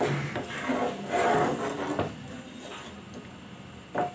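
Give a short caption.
Wooden spatula scraping and knocking against a nonstick pan as it stirs bubbling rose apple jam, in irregular strokes.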